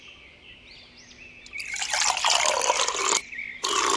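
Juice pouring from a glass jug into a drinking glass, two loud pours with a short break between them about three and a half seconds in. Faint high chirps before the pouring.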